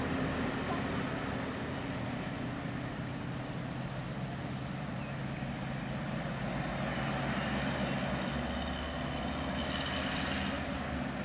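Vehicle engines idling and running slowly, a steady low hum.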